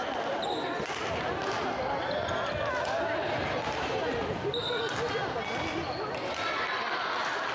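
Badminton rally: sharp racket strikes on the shuttlecock every second or two, with footfalls on a wooden gym floor, over steady chatter from spectators.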